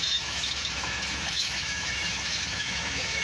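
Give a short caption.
Passenger coaches of a Pakistan Railways train rolling past on the tracks: a steady noise of wheels on rail with a clickety-clack over the joints, and faint thin tones coming and going.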